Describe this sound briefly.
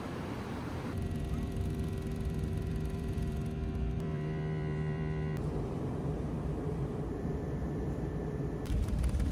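Airliner cabin noise in a run of short clips: a steady rush of jet engines and airflow.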